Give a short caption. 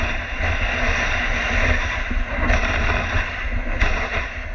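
Dog sled runners hissing and scraping over snow as a dog team pulls the sled, with wind rumbling on the camera microphone and a few sharp knocks from bumps in the trail.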